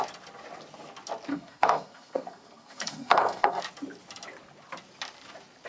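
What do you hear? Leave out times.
Irregular knocks and rustles of a freshly caught cod being handled on a fibreglass boat deck.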